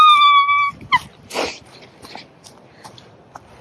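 A woman's high-pitched squeal of alarm, held for just under a second, then a short second squeak and a quick breath. She is startled by a large bee flying around her.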